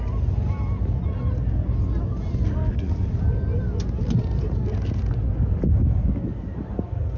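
Steady low rumble of a boat under way at sea, with a louder low buffet about five and a half seconds in.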